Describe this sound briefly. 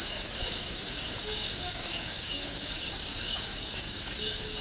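Steady, high-pitched drone of an insect chorus, unbroken throughout, over a faint low rumble.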